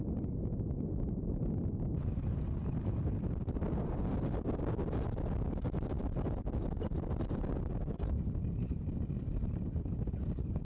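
Wind buffeting an outside-mounted microphone over the low rumble of a vehicle driving on a dirt road, with many small knocks and rattles. The noise drops off suddenly near the end.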